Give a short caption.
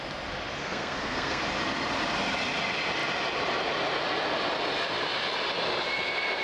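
A passenger train hauled by a ChS7 electric locomotive passes through at speed.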